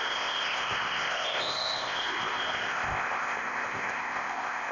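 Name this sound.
audience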